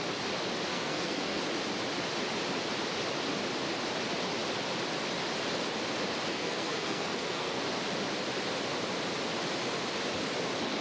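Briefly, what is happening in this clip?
Whitewater rapids rushing in a steady, unbroken roar of churning water.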